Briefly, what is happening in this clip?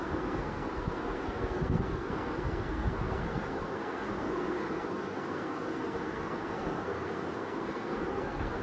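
Steady background hum and hiss of room noise, of the kind a running fan makes, with a few soft low thumps scattered through.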